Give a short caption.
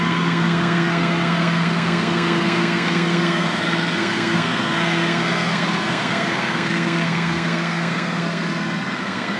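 Self-propelled crop sprayer's diesel engine running with a steady hum as the machine drives across the field toward the microphone.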